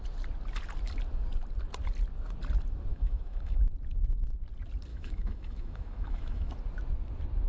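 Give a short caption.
Steady low wind rumble on the microphone, with scattered splashes, sloshes and scrapes as rocks are turned over in shallow water.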